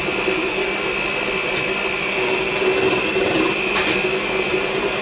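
Electric hand mixer running steadily with a high whine, its beaters whisking a thin liquid mixture of eggs, sugar and melted butter in a stainless steel pot. A brief click sounds near the middle.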